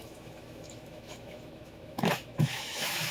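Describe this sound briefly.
Cloth towel rubbing over a wet tiled countertop as it is wiped dry, an uneven scrubbing hiss.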